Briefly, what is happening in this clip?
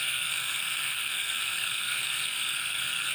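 HH-60 Pave Hawk helicopter in cruising flight, heard from a camera mounted on the outside of the airframe: a steady, unchanging rush of airflow and turbine noise with a low hum underneath.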